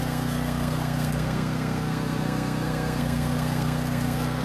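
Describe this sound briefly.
Arc welding a steel caster swivel so it cannot turn: a steady crackling hiss of the arc over an engine running steadily.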